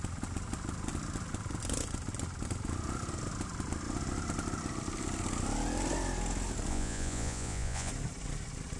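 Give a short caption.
Trials motorcycle engine running at low revs, the throttle opened and closed as the bike works over rocks.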